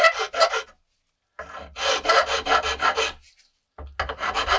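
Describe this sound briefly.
Rotary tool with a small sanding drum grinding a wooden knife handle, a high whine with rough rasping as the drum bites the wood. It comes in several stretches.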